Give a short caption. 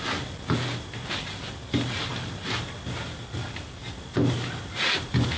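Wooden rolling pin working dough on a stone countertop: soft rubbing and handling with a run of sharp knocks.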